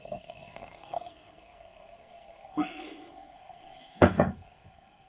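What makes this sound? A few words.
pouring liquid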